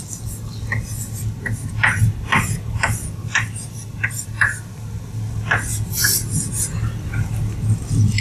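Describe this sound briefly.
Chalk writing on a blackboard: a run of short scratches and taps of the chalk stroking and dotting, faint, over a low steady hum.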